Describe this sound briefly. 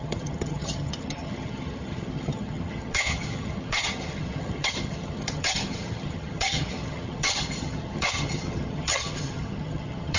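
Club hammer striking the steel link plates and pins of a reclaimer chain.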